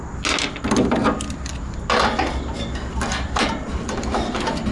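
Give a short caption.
Scattered metallic clinks, clicks and clanks of hand tools and sheet-metal parts as the fan motor of a Goodman air-conditioner condenser is unbolted from its top grille.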